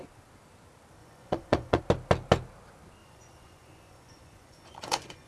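Six quick knocks on a front door, evenly spaced at about five a second.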